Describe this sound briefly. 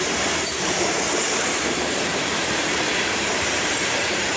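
Norfolk Southern freight train at a grade crossing.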